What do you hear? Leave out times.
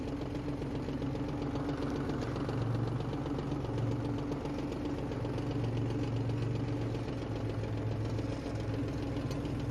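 Ford 1910 tractor's three-cylinder diesel engine running steadily while plowing, heard from the driver's seat.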